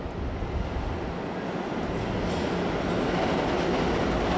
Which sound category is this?
Sound effects > Vehicles